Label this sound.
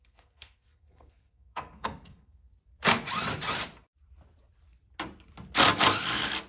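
power tool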